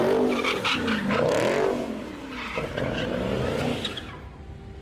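A car engine revved hard in about five quick rising-and-falling blips, then settling to steadier, quieter running near the end.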